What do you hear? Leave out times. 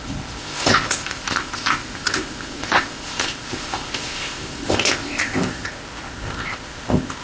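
A cat gnawing on a stiff plastic strip.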